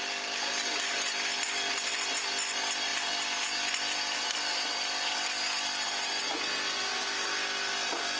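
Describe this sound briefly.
Automatic bottle filling, capping and labeling line running: a steady mechanical whine and hum of motors and conveyors.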